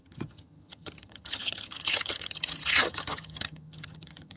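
Foil Pokémon card booster pack wrapper crinkling and tearing open by hand, a dense crackle that starts about one and a half seconds in and dies down just before the end.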